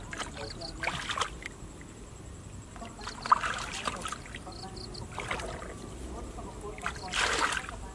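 Hands splashing and sloshing in shallow muddy water while groping for fish, a few short faint splashes, the loudest about seven seconds in.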